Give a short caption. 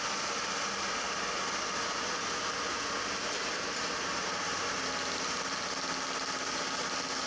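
Komatsu PC200 hydraulic excavator's diesel engine running steadily as it digs and swings loads.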